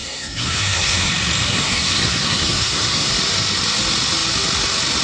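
Vacuum cleaner universal motor, freshly repaired with a new armature coil and adjusted carbon brushes, switched on under half a second in and running at full speed with a loud, steady rushing whine.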